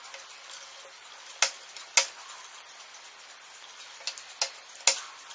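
RAM modules being pressed down into a 2012 MacBook Pro's memory slots and snapping into the retaining clips: two sharp clicks about half a second apart near the middle, then a few lighter clicks toward the end.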